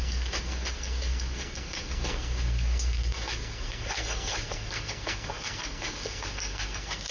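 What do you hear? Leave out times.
Fresh herb leaves being torn, crinkled and rolled by hand, many small crisp crackles and snaps, with some close chewing.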